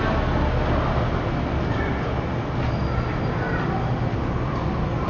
old community Night, Traffic Sound, The distant sound of fireworks
Zoom H2n MS +XY